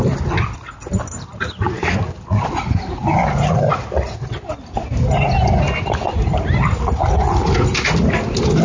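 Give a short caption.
Dogs growling in play while tugging a toy between them, in an uneven run of sounds.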